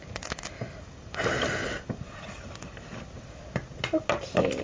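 Small clicks and knocks of makeup containers being handled, with a short rustle about one and a half seconds in and a cluster of sharper clicks near the end, as a blush compact is picked up.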